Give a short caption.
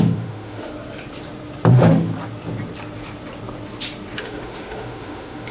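Eating sounds at a table while picking at crab legs.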